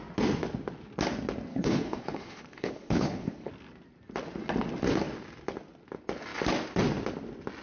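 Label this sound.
firework cake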